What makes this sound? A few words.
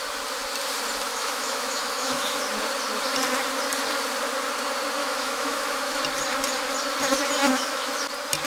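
honey bees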